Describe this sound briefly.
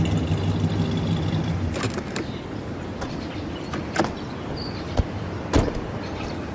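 A car drives up and comes to a stop.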